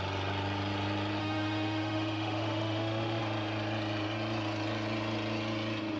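Truck's diesel engine running close by at steady revs, its pitch holding level.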